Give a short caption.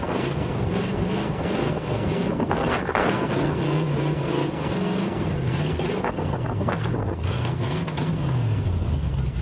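Hot rod's engine revving up and falling back about a dozen times as it is driven hard through donuts on snow.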